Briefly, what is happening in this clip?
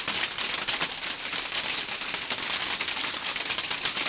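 Heavy hailstorm with large hailstones pelting the garden: a loud, dense, steady clatter of countless small impacts that keeps up without a break.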